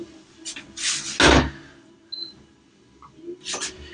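A steel saucepan of water set down on a hob with one sharp clunk about one and a half seconds in, followed by a few faint handling clicks and a short high beep.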